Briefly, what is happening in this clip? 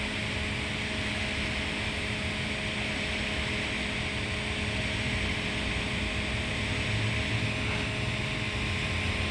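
TIG welding arc at 130 amps on carbon steel pipe during the hot pass: a steady, even hiss with a faint steady hum beneath it.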